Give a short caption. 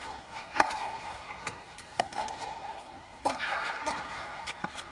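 Tennis rally.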